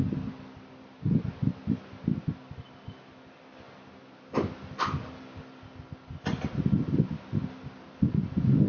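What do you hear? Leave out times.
Electric fans running with a steady hum and uneven low rumbling pulses.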